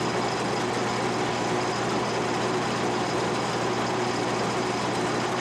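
Atlas lathe running steadily, driving a 5/16-inch end mill that side-mills quarter-inch flat stock held in a milling-attachment vise. The end mill is cutting pretty well.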